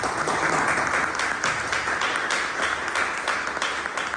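Audience applauding: many hands clapping in a dense, steady patter that begins to thin out near the end.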